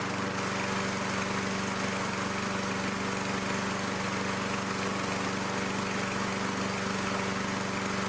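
Lawnmower engine running steadily at a constant speed. It is a known good engine, under test for crankcase vacuum through its dipstick tube.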